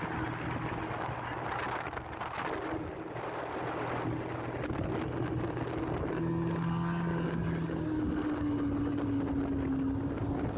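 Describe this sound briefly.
Evinrude 115 two-stroke V4 outboard running at speed, pushing the speedboat across the lake, under heavy wind buffeting on the microphone.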